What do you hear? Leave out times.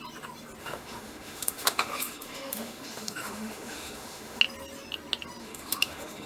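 Scattered light clicks and taps of a marker pen and plastic parts being handled on a workbench.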